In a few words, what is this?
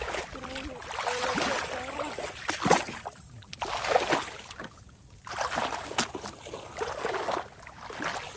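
wading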